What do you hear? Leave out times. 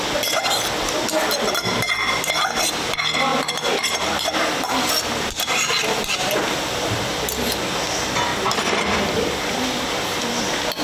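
Metal spoon scraping and clinking against a pot and a glass baking dish as sliced potatoes are tipped out and spread, with many short clicks over a steady hiss.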